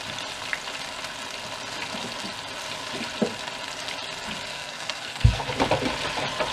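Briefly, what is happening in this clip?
Banana fritters in tempura batter frying in a countertop deep fat fryer, the oil bubbling and sizzling steadily. A few short knocks and clatters break in.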